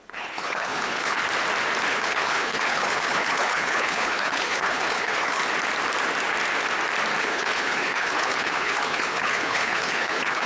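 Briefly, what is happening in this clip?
Audience applauding steadily, many hands clapping at once.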